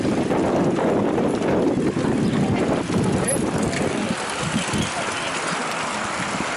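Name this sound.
crowd voices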